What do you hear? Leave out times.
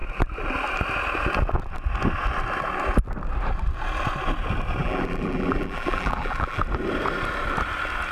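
Muffled, steady rush and gurgle of water heard by a camera held underwater while snorkelling, with bubbles streaming past.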